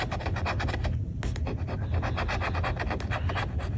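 Metal scratcher tool scraping the coating off a scratch-off lottery ticket in rapid back-and-forth strokes. There is a brief pause a little after a second in, then the scraping resumes.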